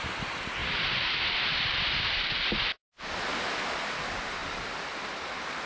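Steady rushing of surf on the beach mixed with wind noise on the microphone. A brighter hiss joins about half a second in, then the sound cuts out for a moment just before three seconds in and comes back.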